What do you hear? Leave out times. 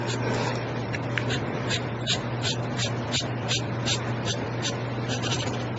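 Prismacolor marker tip rubbing on coloring-book paper in short back-and-forth colouring strokes, faint and scratchy.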